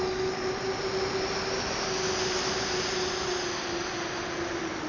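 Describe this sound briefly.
QAV 250 racing quadcopter's DYS 2300kv brushless motors and propellers whining steadily in flight, heard up close from a camera on the frame. The pitch wavers up and down with the throttle.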